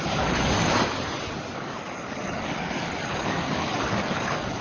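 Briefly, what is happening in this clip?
Surf on a sandy beach.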